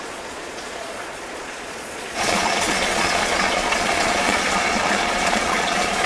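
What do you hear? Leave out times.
Spring water welling up and bubbling into a concrete tank.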